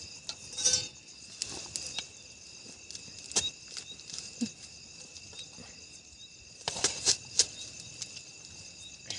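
Steel ladle clinking and scraping against a steel cooking pot and steel plates as curry is served out: scattered single clinks, with a cluster of them about six and a half seconds in. A steady high chirring of crickets runs underneath.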